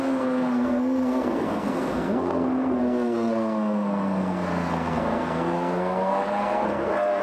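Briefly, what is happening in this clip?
Lamborghini Aventador SVJ's V12 engine revving and accelerating, its pitch rising and falling several times as it pulls away through the gears.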